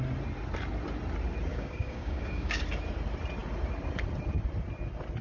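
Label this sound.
level crossing alarm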